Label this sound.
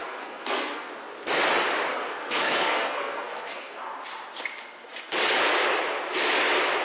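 display case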